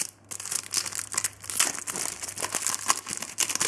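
Foil wrapper of a Panini Adrenalyn XL trading card packet crinkling in many quick crackles as it is torn open by hand.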